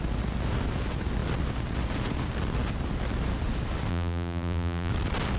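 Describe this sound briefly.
Steady rush of aquarium water and bubbling over a constant low hum from the tank's filter or air pump.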